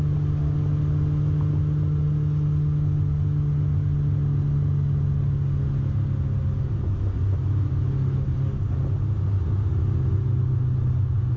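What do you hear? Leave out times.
Toyota 4A-GE silvertop 20-valve four-cylinder with individual throttle bodies, heard from inside the MR2's cabin, running steadily under way.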